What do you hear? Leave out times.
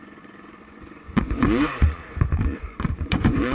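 Small dirt bike engine revving up and falling off again and again as it rides a rough dirt track.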